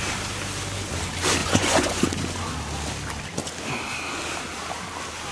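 Rustling and handling noise as a large carp is lifted off an unhooking mat, with a few sharp knocks and scrapes about one and a half to two seconds in.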